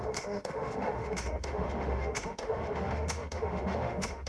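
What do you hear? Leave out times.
Silhouette Portrait cutting plotter cutting a design: its carriage motors whir steadily as the blade head moves across the sheet, with frequent sharp clicks.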